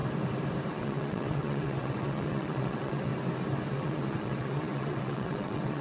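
Steady low hum and hiss inside a stationary car's cabin, the engine idling with the ventilation fan blowing; no sudden sounds.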